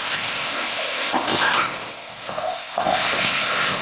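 Sliced calabresa sausage, onion, garlic and freshly added chopped tomato sizzling in a pot, stirred with a silicone spatula. The sizzle dips about halfway through and grows louder again as the stirring picks up near the end.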